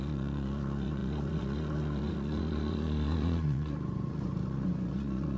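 Motorcycle engine running as the bike rides along. Its note drops about three and a half seconds in, then holds steady again.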